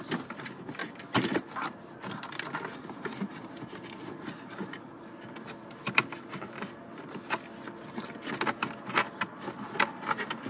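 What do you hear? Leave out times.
Handling noise of a wiring harness and cable being fed down through the dashboard's plastic cavity: irregular rustles, light clicks and taps of connectors and cable against plastic trim.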